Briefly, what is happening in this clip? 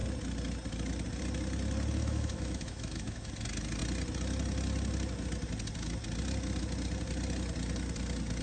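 1980 Ford 300 inline-six engine running at a fast idle on a makeshift fuel supply, its throttle wedged slightly open. The engine speed rises and eases a few times.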